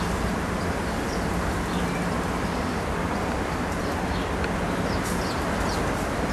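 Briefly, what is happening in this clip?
A flock of house sparrows feeding, with scattered short chirps over a steady low background rumble.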